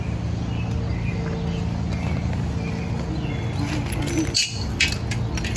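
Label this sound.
metal clinks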